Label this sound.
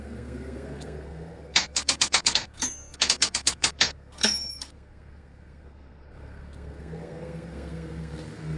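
typewriter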